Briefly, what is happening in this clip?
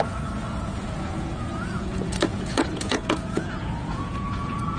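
A caught fish being taken off the hook over a plastic basin.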